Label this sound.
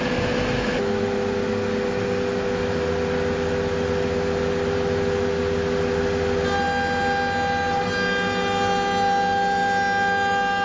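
CNC router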